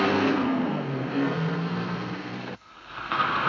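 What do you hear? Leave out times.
Steam train on the rails.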